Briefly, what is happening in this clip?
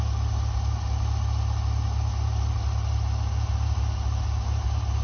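Dodge Viper V10 engine idling steadily, warming up after a cold start.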